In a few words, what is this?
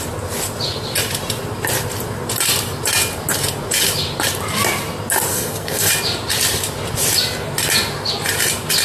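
chopsticks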